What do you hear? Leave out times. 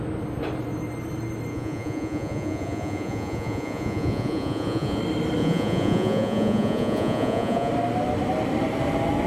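Seibu 20000 series train's Hitachi IGBT-VVVF inverter and traction motors pulling away from the platform.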